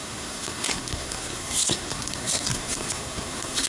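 Soft putty-like slime with small foam beads in it being stretched and squeezed by hand: irregular small clicks and crackles, several to the second.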